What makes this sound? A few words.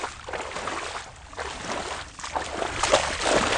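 water splashing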